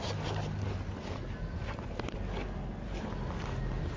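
Steady low rumble of wind on the microphone, with two sharp clacks about two seconds in as a pile of sandals and shoes is handled.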